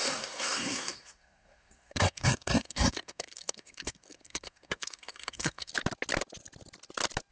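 A short rustle, then a run of irregular sharp clicks and knocks from car interior parts and tools being handled.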